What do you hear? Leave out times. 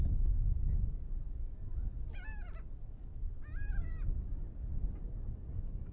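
Wind buffeting the microphone in a low rumble.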